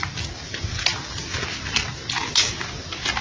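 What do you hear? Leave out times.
Dry leaf litter and twigs crackling and clicking as they are disturbed.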